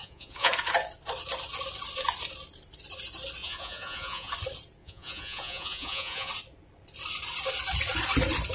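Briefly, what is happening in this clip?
Cloth rag rubbing back and forth over a mandolin's frets and fretboard, wiping out the sanding dust left from fret levelling and crowning, in long scrubbing passes with a few short pauses.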